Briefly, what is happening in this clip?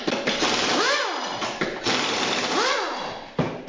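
Hose-fed pneumatic air tool worked against a resin-crusted bathtub mold, running in several loud bursts whose pitch rises and falls, with short pauses between runs.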